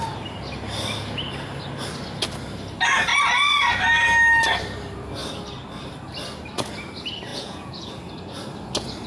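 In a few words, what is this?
rooster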